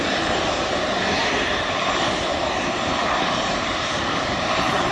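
Air Tractor AT-802 Fire Boss's single Pratt & Whitney PT6A turboprop engine running steadily as the floatplane taxis and turns on the ground, propeller spinning.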